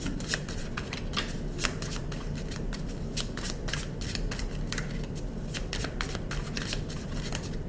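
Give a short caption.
A tarot deck being shuffled by hand: a string of light, irregular card clicks and flicks.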